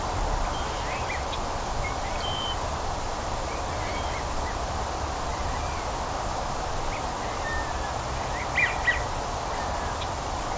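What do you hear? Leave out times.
Distant geese and ducks calling: short high yelps and whistles in scattered clusters over a steady background hiss.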